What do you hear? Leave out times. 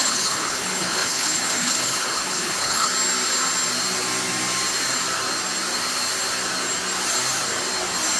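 Dyson V6 cordless stick vacuum lifted with a few handling clicks.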